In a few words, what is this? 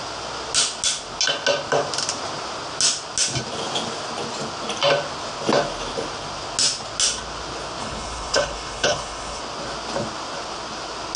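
torque wrench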